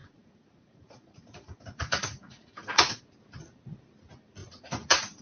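Computer keyboard typing: short irregular clusters of key clicks, about one and a half seconds in and again near the end.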